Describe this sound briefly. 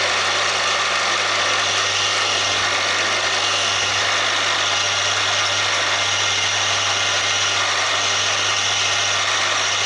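Milling machine spindle running with a steady hum while a small drill bit is hand-fed into a metal bar, drilling tapping-size holes for M4 threads.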